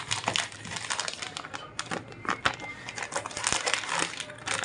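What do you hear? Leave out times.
Thin clear plastic bags holding aquarium plant cuttings crinkling as hands pick them up, turn them over and press on them. The crackle comes in uneven spells with short pauses between.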